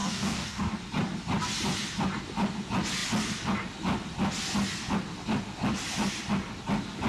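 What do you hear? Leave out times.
BR Standard 4MT 2-6-4 tank steam locomotive No. 80072 working hard as it passes.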